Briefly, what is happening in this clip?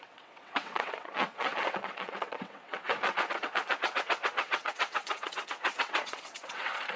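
Gravel tipped from a plastic bucket into a post hole, the stones clattering out.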